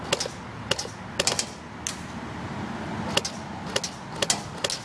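Airsoft P90 firing single shots: about a dozen sharp clicks at irregular intervals, some in quick pairs.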